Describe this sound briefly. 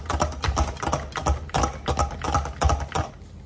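An electric hand mixer beating runny batter in a ceramic bowl, its beaters clattering against the bowl in quick, irregular clicks.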